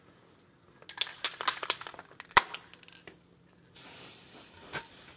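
Aerosol spray can shaken, its mixing ball rattling in quick irregular clicks that end in one loud click, then about four seconds in a steady hiss of spray lasting about a second and a half.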